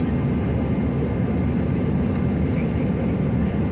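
Steady cabin noise of a Bombardier CRJ-200 airliner on approach: a deep, even roar from its two rear-mounted CF34 turbofans, with thin steady whine tones above it.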